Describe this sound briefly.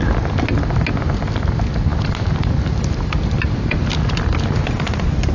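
Heavy rain falling on the camp.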